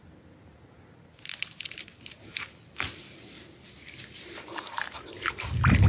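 Crackling, tearing and a few sharp snaps as a carrot is pulled up by its tops from the garden soil. Near the end, loud water sloshing and splashing as the carrot is rinsed by hand in a plastic barrel of water.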